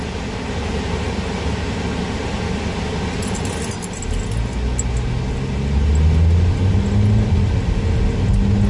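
Car interior sound while driving: steady engine and road rumble, with a few light clicks about three and a half seconds in. The engine note then grows louder and rises in pitch as the car picks up speed.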